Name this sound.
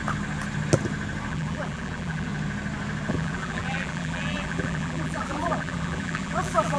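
voices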